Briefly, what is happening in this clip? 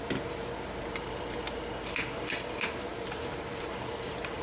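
Hard plastic clicks and light knocks from the handle shell of an 858-series hot air gun hand piece being fitted back together.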